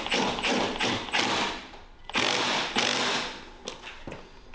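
A power tool with a 14 mm socket runs a bolt on the mini bike's front fork in several short bursts, about half a second to a second each.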